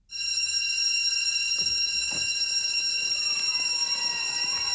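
A steady high-pitched ringing tone, rich in overtones, starts abruptly about half a second in, holds level, and fades near the end.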